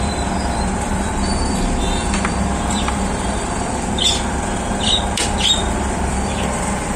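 Smartwatch being handled: a single sharp click a little past the middle, over a steady background hum with a few short high chirps around it.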